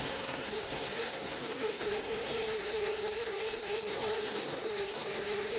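A small electric motor running steadily at one constant pitch, with an even whirring noise over it.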